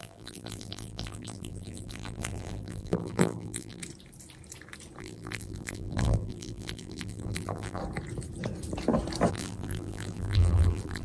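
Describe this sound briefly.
Cats eating a wet treat from a plate up close: a steady run of small wet smacks, licks and chewing clicks.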